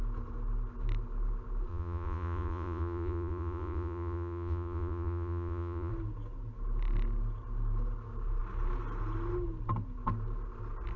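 Tractor engine running, heard inside the cab: a steady low rumble whose pitch rises about two seconds in, holds, and drops back a few seconds later, with a couple of knocks near the end.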